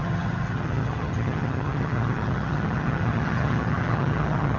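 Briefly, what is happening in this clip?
A car approaching along the road: a low steady engine hum.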